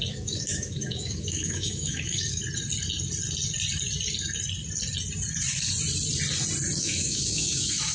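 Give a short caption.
Shrimps sizzling and crackling in hot oil in a frying pan.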